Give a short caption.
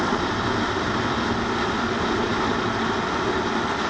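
CCM 644 R30 supermoto's single-cylinder Suzuki 650 engine running steadily at cruising speed, mixed with rushing wind and road noise.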